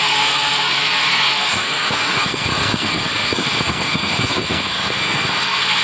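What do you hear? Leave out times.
Band sawmill running steadily, its blade cutting a white meranti log into thick boards.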